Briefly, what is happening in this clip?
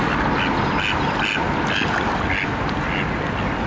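Mallard ducks quacking.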